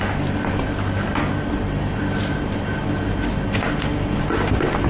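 Gloved hands rubbing and patting spice rub into raw chicken on a metal baking tray: soft squishing with scattered light taps and clicks, the loudest few a little past halfway, over a steady low hum.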